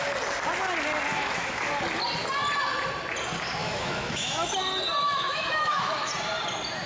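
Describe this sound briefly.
A basketball bouncing on a hardwood gym floor during a game, with players' and spectators' voices throughout.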